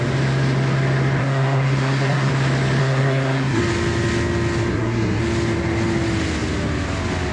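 Small boat's outboard motor running steadily at cruising speed, with water rushing past the hull and wind noise. The motor's hum shifts in pitch about three and a half seconds in.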